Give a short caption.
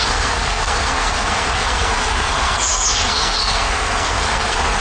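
Steady rain falling, an even hiss.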